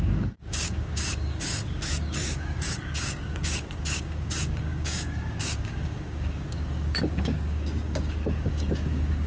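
An aerosol spray paint can is sprayed in about a dozen short hisses, roughly two a second. A few light clicks and taps follow near the end.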